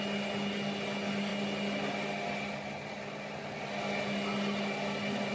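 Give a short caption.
A workshop machine's electric motor running steadily with a held whine.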